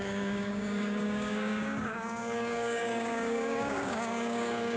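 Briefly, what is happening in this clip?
BRDC British Formula 3 single-seater race cars at speed, the engine note loud throughout. The pitch climbs under acceleration and drops in quick steps at each upshift, swelling and fading as cars pass.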